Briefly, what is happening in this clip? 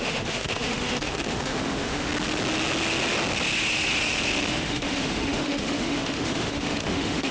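Sportbike engine at track speed with heavy wind rush over the microphone.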